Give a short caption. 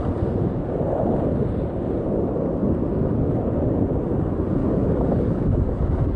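Rushing white water of a river rapid around a kayak, with wind and water buffeting a helmet-mounted camera microphone; a steady, dull rush with little high-pitched content.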